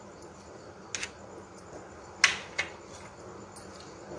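A table knife spreading mango puree over a soft cake on a plate, heard as a few light clicks of the blade against the plate, the sharpest about two and a half seconds in.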